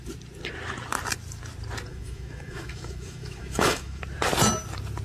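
Knife cutting open a ripe papaya: faint scrapes and clicks, with one sharp knock a little before four seconds in and a smaller one soon after.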